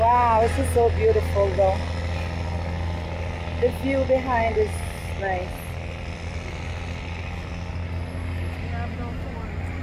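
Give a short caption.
Road traffic outside: a steady low rumble.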